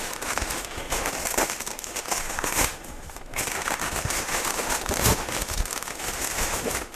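Plastic DHL courier mailer bag crinkling and crackling as it is handled and pulled open by hand, with a brief lull a little past two and a half seconds in.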